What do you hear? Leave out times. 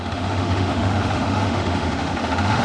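Supercharged V8 of a front-engine dragster running loud.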